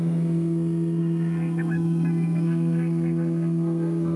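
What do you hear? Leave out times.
Twin PT6A turboprop engines and propellers of a Beechcraft King Air B200 heard from inside the cockpit, coming up to takeoff power.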